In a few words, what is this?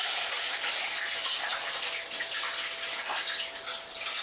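liquid pouring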